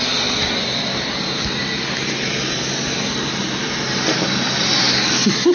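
Roborock S6 robot vacuum running on carpet, a steady hum. A click comes about four and a half seconds in, and a few short pitched vocal sounds follow near the end.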